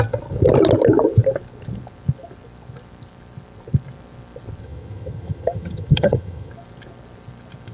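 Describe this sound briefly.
Muffled underwater bubbling and gurgling with irregular gaps, and three sharp knocks.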